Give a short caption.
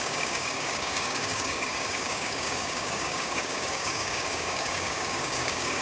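Steady rain falling on a corrugated metal roof: an even hiss made of countless small drop ticks on the sheeting.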